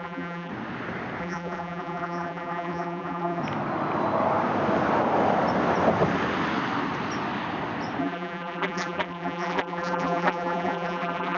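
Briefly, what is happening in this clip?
Road traffic.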